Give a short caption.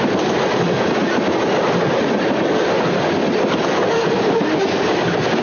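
Freight cars (tank cars and covered hoppers) of a long mixed train rolling past close by: a loud, steady rumble and clatter of steel wheels on the rails.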